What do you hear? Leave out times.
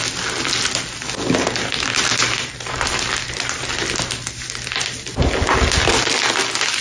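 Plain gym chalk crushed by bare hands: a steady gritty crunching and crumbling as the fingers squeeze and press into the powdery chunks.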